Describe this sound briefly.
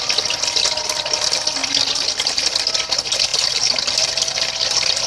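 Two thin jets of water pouring steadily into a fish pond, splashing continuously on the surface.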